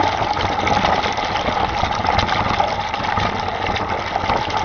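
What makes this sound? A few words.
shower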